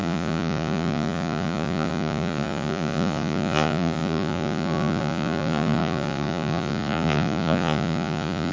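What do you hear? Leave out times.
Kobelco crawler excavator's diesel engine running steadily as it works its bucket in the river.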